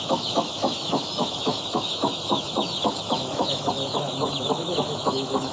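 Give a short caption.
A brooder full of young broiler chicks peeping: a dense, continuous chorus of short high chirps.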